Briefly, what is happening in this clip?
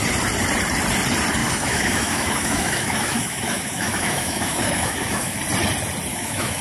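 Creek water running and splashing over a fallen log in a small cascade.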